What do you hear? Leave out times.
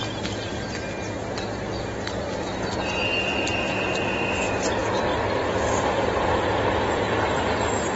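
Distant ČSD 'Bardotka' diesel locomotive approaching along the line, its low engine drone slowly growing louder over open-air ambience.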